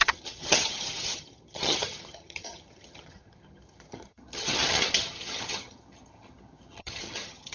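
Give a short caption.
Paper fast-food packaging crinkling and rustling as it is handled and unwrapped, in repeated bursts.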